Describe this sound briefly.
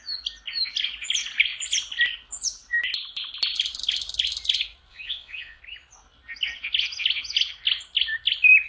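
Nightingale singing close by.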